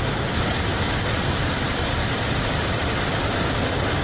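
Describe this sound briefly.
Automatic car wash working over the car, heard from inside the cabin: a steady rush of water jets spraying against the glass and bodywork.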